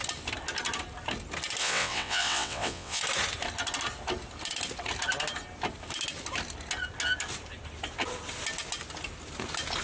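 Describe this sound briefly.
Come-along hand winch being ratcheted: runs of sharp metallic clicks from the ratchet and pawl as the handle is pumped back and forth, hauling a heavy walnut log.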